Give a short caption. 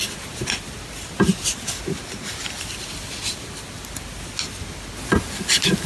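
Knitting needles clicking and tapping against each other now and then as stitches are knitted, with faint rubbing of the yarn over the needles between the clicks.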